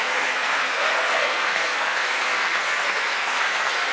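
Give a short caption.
Large crowd applauding steadily in a standing ovation.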